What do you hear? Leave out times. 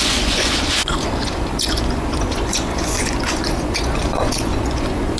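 Close-miked eating: a person biting, crunching and chewing food in irregular crisp crackles and mouth sounds.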